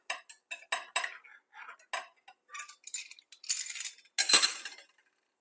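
Metal utensils clicking and scraping against a pan and plate as a slice of pan-fried grated potato and egg is cut and lifted out. A quick run of sharp clicks at first, then longer scrapes about halfway through, and one more clink near the end.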